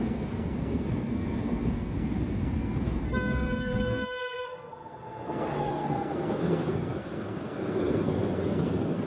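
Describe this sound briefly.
Rajdhani Express rushing through a station at speed.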